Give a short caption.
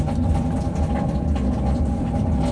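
A steady low mechanical rumble.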